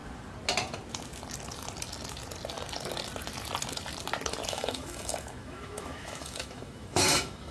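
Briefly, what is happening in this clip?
A wooden spoon clicks against an aluminium pot as maize flour slurry is stirred.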